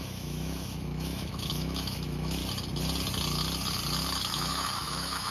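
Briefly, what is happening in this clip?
Pressure washer running with a steady, pulsing drone, its jet hissing and spattering against a car's bare steel floor pan and carpet.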